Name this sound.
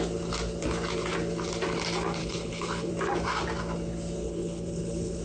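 hand scrubbing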